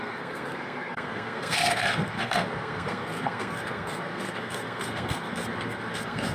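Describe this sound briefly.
An onion being peeled and sliced on a boti, a curved blade fixed upright on a wooden base: scattered soft cuts and small taps as pieces drop onto a steel plate, over a steady background hiss.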